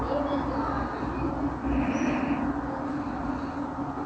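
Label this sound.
spoon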